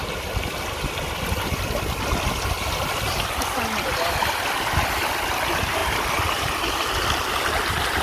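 Steady running water of a stream, with low wind rumble on the microphone.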